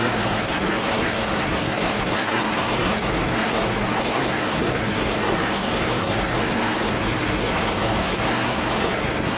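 Loud, steady rush of whitewater, heard close up as the kayak runs through a steep boulder rapid.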